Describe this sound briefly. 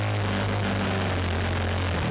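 Glow-plug model aircraft engine running steadily in flight, heard close up from on board along with its propeller.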